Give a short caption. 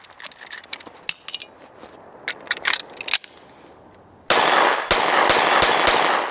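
SCCY DVG-1 9mm pistol fired rapidly.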